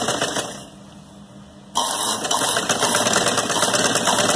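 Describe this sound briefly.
Sewing machine stitching a seam through cloth in long runs of rapid needle strokes.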